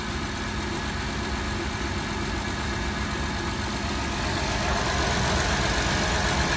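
Honda Odyssey's V6 idling steadily and smoothly, its rocker arm oil pressure switches (fault code P3400) replaced and the oil fresh. It gets slightly louder about four seconds in.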